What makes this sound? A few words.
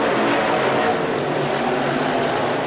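race car engine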